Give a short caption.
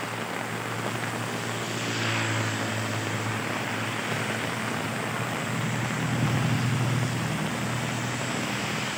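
Steady heavy rain falling on pavement and a wet road, with motor vehicles passing.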